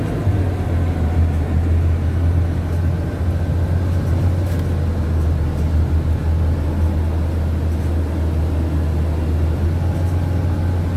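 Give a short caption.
Cabin sound of a Scania CityWide LF CNG city bus under way: a steady low drone from the gas engine and driveline, with faint whines that slowly rise in pitch as it gathers speed.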